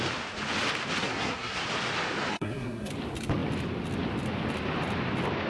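Volcano erupting: a loud, steady roar with a sharp bang about three seconds in.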